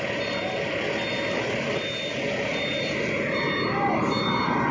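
Heavy truck's engine running loudly close by as the truck manoeuvres, with a high reversing beeper sounding in short regular beeps over it.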